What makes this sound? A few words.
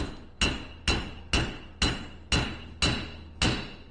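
hammer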